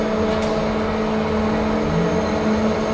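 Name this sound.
elevator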